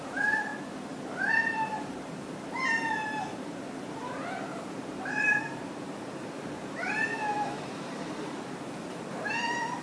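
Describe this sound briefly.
A cat meowing over and over.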